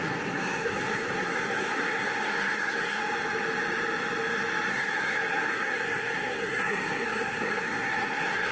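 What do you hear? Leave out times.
K-180G model jet turbine running in an RC MiG-29 as it taxis, a loud steady rush with a high whine.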